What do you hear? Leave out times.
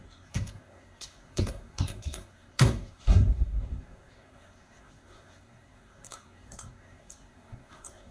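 Computer keyboard being typed on in irregular clicks and knocks.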